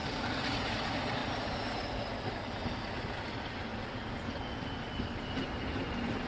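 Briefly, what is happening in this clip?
Diesel locomotive hauling a train of coaches past at close range, its engine running under power, with a high whine slowly falling in pitch. The noise grows louder as the train nears.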